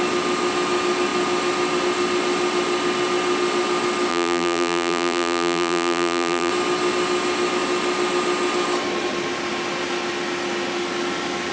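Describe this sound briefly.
Mori Seiki NVX5100 CNC vertical machining center running under power: a steady motor whine with several held tones.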